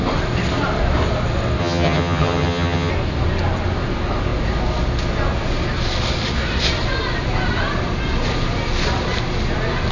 忠孝黃昏市場, Zhongli Dist. - walking through the traditional market
Traditional market, traffic sound
Zhongli District, Taoyuan City, Taiwan, 1 August